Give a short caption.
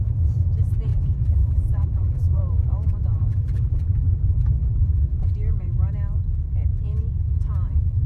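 Steady low rumble of a vehicle driving, heard from inside the cabin, with faint voices now and then over it.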